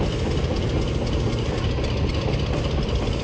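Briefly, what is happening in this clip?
An engine idling steadily, a dense low running sound.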